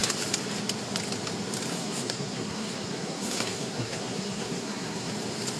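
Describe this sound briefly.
Automatic car wash heard from inside the car: a steady wash of water spray and soapy cloth strips rubbing and slapping over the windshield and body, with a few sharper slaps now and then.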